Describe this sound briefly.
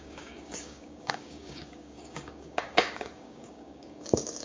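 Plastic squeeze bottles with plastic caps set down on and picked up from a granite countertop: several sharp knocks and smaller handling clicks.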